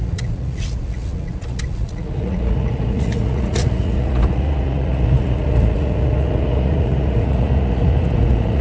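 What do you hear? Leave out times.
Inside a moving car: steady engine and road rumble.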